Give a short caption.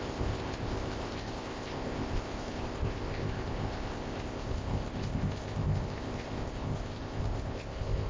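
Heavy rain falling steadily onto flooded pavement, the drops splashing into standing water.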